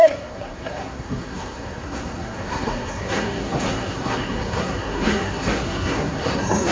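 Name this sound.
steam train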